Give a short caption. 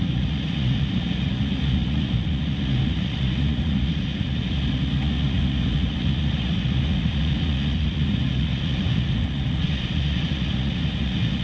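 Cessna 152's four-cylinder Lycoming engine and propeller running steadily, heard from inside the cockpit while the plane comes in on approach to the runway.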